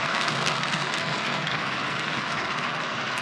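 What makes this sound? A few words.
model train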